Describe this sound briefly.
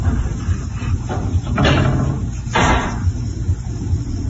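Silicone spatula stirring and scraping around a nonstick skillet of simmering butter and milk: a handful of soft, separate strokes against the pan.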